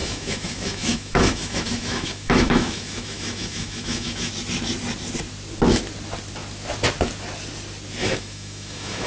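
Chalk writing on a blackboard: a few short, sharp chalk taps and strokes spread through otherwise near silence, the last clear one about five and a half seconds in.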